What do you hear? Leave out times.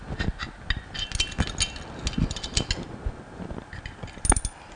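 Ratcheting box-end wrench clicking in irregular short runs as it loosens the bolts on a pump bearing-frame cover plate, with a few sharper metal clinks of the wrench against the housing.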